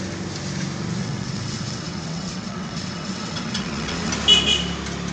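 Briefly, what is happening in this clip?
Electric arc welding on steel: a steady hiss over a low hum.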